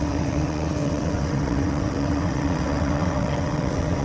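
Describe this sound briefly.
Steady drone of an ATR 72-600 turboprop on the apron.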